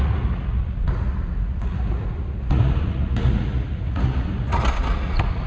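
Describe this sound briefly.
Basketball being dribbled on a hardwood gym floor.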